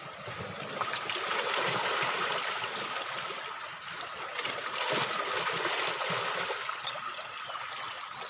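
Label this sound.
sea waves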